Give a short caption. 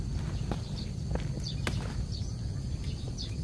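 Outdoor ambience of insects and birds: a steady high insect drone with many short high chirps repeating throughout, over a low rumble.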